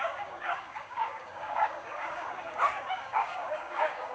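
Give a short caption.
A pack of hunting dogs yelping and baying, several voices overlapping, as they chase a wild boar through the brush.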